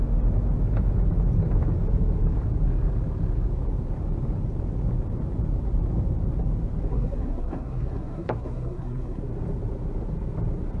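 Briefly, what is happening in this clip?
Four-cylinder 1.9 TDI turbodiesel of a VW Golf Mk4 running at low revs, heard from inside the cabin, along with tyre and suspension noise from a rough dirt track.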